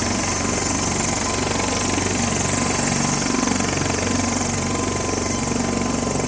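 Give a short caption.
Helicopter's turbine engine and rotor running steadily on the ground: a low hum with a thin, steady whine over it.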